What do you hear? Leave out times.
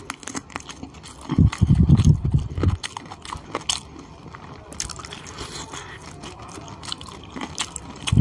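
Close-miked eating by hand: fingers squishing and mixing khichuri rice with chicken curry gravy, and wet chewing and smacking of mouthfuls of chicken, with many small clicks.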